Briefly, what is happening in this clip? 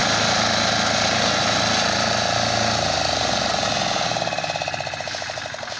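Walk-behind power reaper's small engine running hard with its cutter bar working through standing crop.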